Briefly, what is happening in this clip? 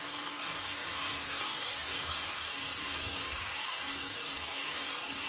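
Metal lathe running, with a steady hissing scrape of work on the turning water-pump shaft.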